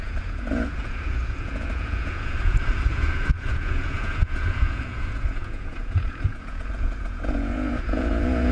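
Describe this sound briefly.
Two-stroke motocross bike's engine revving hard, its pitch climbing, dropping and climbing again several times as it pulls through the gears, with a steady rumble of wind on the microphone.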